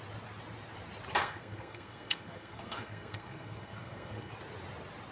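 Close eating sounds as rice and pork are eaten by hand from a plate: three short sharp clicks and smacks of fingers and mouth, the loudest under one and a half seconds in, over a low steady hum. A thin, steady high whistling tone enters about halfway through.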